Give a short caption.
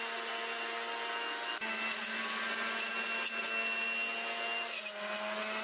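Breville Juice Fountain centrifugal juicer running at full speed as peaches are pushed down its feed chute.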